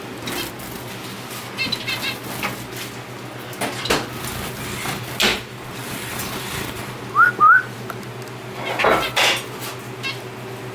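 Pet zebra and society finches calling in a wire aviary cage: scattered short chirps and sharp clicks. Two short rising whistles about seven and a half seconds in are the loudest sounds, and a cluster of sharper calls comes near nine seconds.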